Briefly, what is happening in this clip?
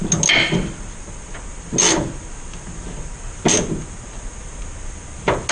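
Ratchet wrench clicking as the tank is tightened down: a fast run of clicks.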